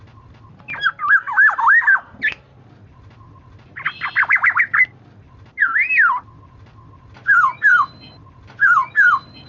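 Oriole calling: five bursts of quick, sliding whistled notes, one of them a rapid run of about seven notes, with short pauses between bursts. A faint steady tone sounds in the gaps.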